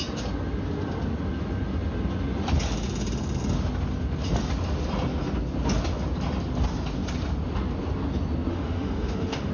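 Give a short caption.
Ship-to-shore container crane heard from inside the operator's cab as the trolley carries the spreader out over the ship and lowers it into a container cell.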